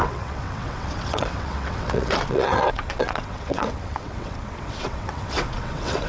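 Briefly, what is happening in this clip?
Hatchet chopping through lamb meat and bone on a table: irregular sharp knocks. In the quieter middle stretch a knife slices and scrapes meat on a cutting board with small clicks.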